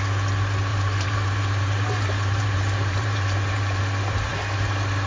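Power-flushing machine's pump running with a steady hum while heating-system water churns in its open tank, and a bottle of chemical cleaner is poured in.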